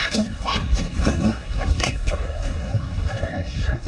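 A small child's high-pitched voice babbling and squealing in quick, wavering calls, mostly in the first second, with a few quieter drawn-out sounds later.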